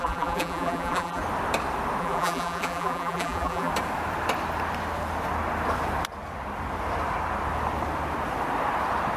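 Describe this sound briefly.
Heavy diesel truck machinery running steadily, with scattered clicks and knocks over a deep engine rumble; the sound shifts abruptly a few times as shots change.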